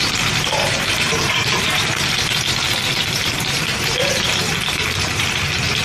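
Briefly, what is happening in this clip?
Breaded pork cutlets shallow-frying in oil in a cast-iron skillet.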